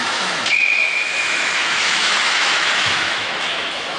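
A hockey referee's whistle: one steady blast about a second long, starting under a second in right after a sharp knock, over the steady hiss of rink and crowd noise.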